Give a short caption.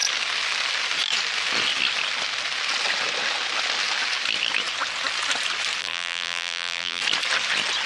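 Mallard ducks quacking in short scattered calls over the steady hiss of rain falling on the lake.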